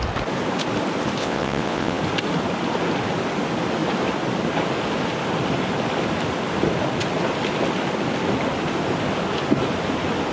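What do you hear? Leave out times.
Shallow, fast-running rocky stream rushing steadily close by, with a few brief splashes as a hiker wades across.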